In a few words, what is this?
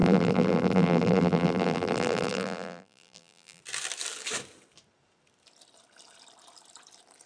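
furnace burner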